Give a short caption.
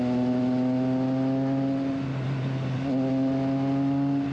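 Triumph Trident 660's inline three-cylinder engine running under way, its revs repeatedly climbing and falling, with several abrupt breaks in pitch.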